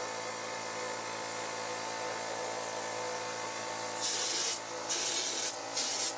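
Small air compressor running with a steady hum. From about four seconds in, a hopper texture spray gun hisses in several short bursts as wet popcorn ceiling texture is blown onto the ceiling, in bursts because the small compressor has to rebuild pressure between them.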